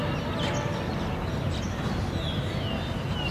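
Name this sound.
birds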